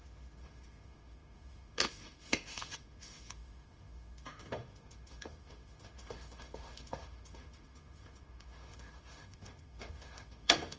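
Paprika shaken from a glass spice jar onto a thick cream sauce, then a wooden spoon stirring it in the pan, with a few sharp clicks and knocks, the loudest near the end.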